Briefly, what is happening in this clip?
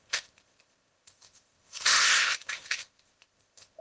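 Small plastic beads clicking and rattling in short, scattered bursts as they are picked up and dropped into the compartments of a plastic bead organizer box.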